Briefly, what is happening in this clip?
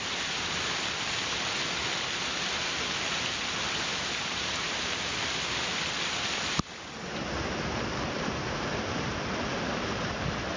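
Steady rushing of a small waterfall spilling over rock ledges, mixed with rain.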